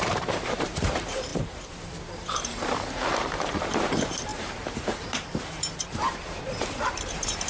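Horses walking, their hooves knocking irregularly, with a few faint short animal calls in the background.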